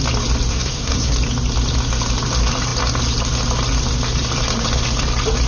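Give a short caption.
Beef chunks sizzling in olive oil in a cast-iron skillet: a steady crackling hiss. A few sharp clicks come from metal tongs turning the meat in the pan.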